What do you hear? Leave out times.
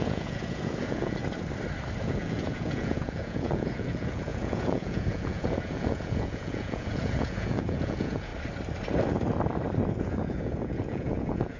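Wind buffeting the microphone over the low running noise of a moving vehicle: a loud, uneven rumble with no pauses.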